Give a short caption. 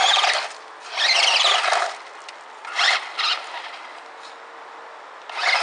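A 1/18-scale HPI Maverick ION MT electric RC monster truck with its brushed motor and gears whining high-pitched in throttle bursts. Its pitch rises and falls with speed.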